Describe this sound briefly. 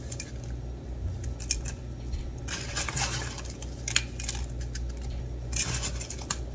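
Hands scooping and shifting crushed ice in a metal bowl.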